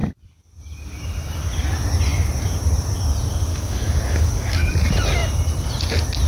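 Forest ambience: a few faint bird chirps about halfway through over a steady high insect hum and a low rumble, after the sound drops out briefly near the start.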